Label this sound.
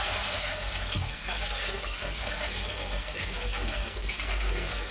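water tap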